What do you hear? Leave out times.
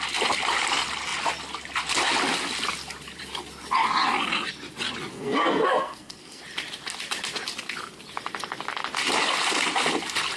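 An Irish red setter puppy splashing and pawing at the water in a plastic paddling pool, in repeated bouts, with a dog barking now and then.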